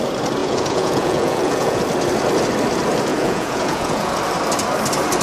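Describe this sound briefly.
Ride-on miniature railway train running along its track, heard from a passenger car: a steady rumble of wheels on the rails.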